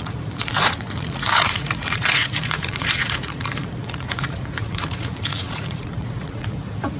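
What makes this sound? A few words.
card pack wrapper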